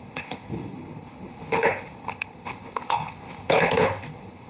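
Foil trading-card pack wrapper crinkling as it is handled, in a few short bursts, with a sharp click about three seconds in; the loudest crinkle comes near the end.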